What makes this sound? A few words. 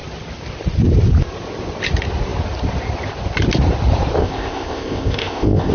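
wind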